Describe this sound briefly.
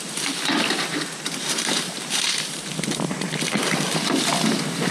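A large rusty metal road sign dragged through dry grass and stalks on a riverbank: irregular rustling and scraping.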